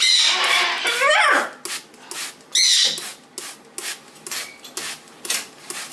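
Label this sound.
parrot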